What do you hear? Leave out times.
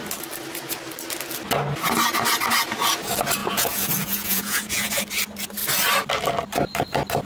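Kitchen food-prep sounds: a cleaver chopping a vegetable on a wooden cutting board in repeated sharp knocks, along with rubbing and scraping, and bowls clinking as they are handled.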